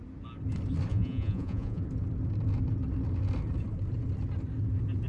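Car engine and road noise heard from inside the car as it drives a winding mountain road: a steady low rumble that grows louder about half a second in as the car picks up speed.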